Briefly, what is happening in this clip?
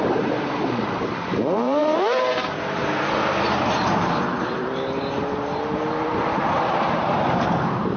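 Trucks driving past, their engines accelerating.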